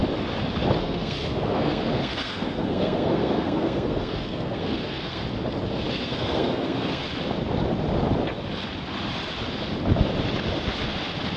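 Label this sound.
wind and water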